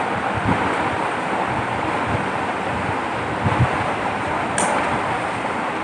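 Steady background hiss, with a few soft knocks a little past the middle and a sharp click about four and a half seconds in.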